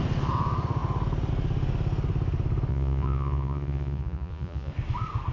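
Small motorcycle engine running with a fast, even pulsing beat, which eases a little about four seconds in.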